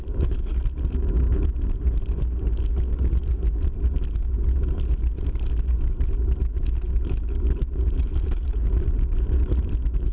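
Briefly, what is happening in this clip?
Mountain bike rolling fast down a rough gravel track, heard from a mounted action camera: a steady low rumble of wind buffeting the microphone and tyres on gravel, with constant small knocks and rattles from the bike over the stones.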